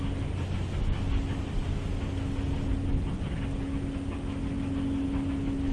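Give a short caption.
Southern Railway Bulleid pacific 34070 Manston approaching from a distance, heard as a faint low rumble with a steady hum.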